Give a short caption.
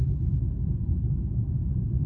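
A steady low rumble under scattered light clicks and knocks.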